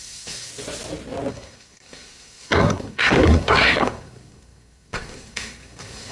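Pool balls clacking on a billiard table. A sharp knock comes a little under three seconds in, then a louder cluster of ball-on-ball knocks for about a second, followed by lighter, scattered clicks.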